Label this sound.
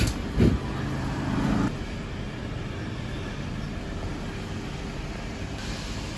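metal clanking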